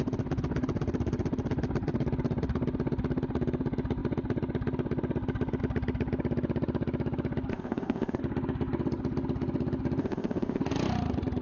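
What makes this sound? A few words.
mini bike engine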